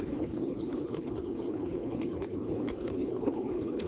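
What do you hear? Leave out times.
Miniature railway train running along the track: a steady rumble of wheels on rails, with irregular clicks as the wheels cross rail joints and points.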